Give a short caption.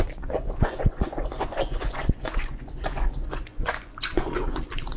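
A person eating noodles from a spicy broth: wet chewing and mouth smacks throughout.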